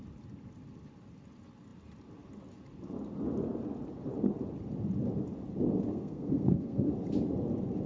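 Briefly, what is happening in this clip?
Steady rain.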